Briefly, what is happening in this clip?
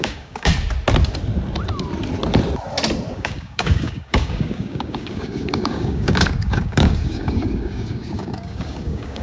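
Skateboard wheels rolling on a skatepark surface, a continuous rumble, with many sharp clacks and thuds from the board popping, hitting the rail and ledge, and landing.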